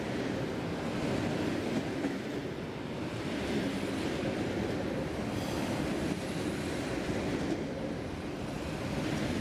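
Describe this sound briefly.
ЭП2Д electric multiple unit rolling past close by along the platform, a steady loud rumble of wheels on rail.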